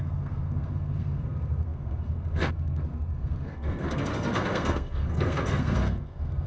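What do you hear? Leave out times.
Forklift engine running steadily with a low rumble as it works slowly toward the flatbed, with scattered knocks and clanks.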